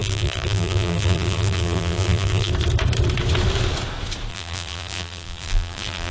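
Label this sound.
wood fire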